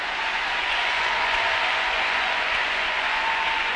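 Large congregation applauding, a steady clapping that has built up just before.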